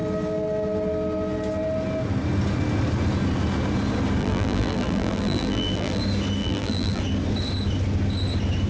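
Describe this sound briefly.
Freight locomotive's Nathan K5LA multi-chime air horn.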